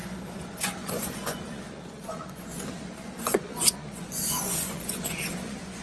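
Cardboard product box being handled and set on a store shelf: a few light knocks and clicks, the loudest about three and a half seconds in, over a steady background hum.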